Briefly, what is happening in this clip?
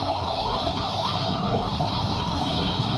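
An emergency vehicle siren yelping.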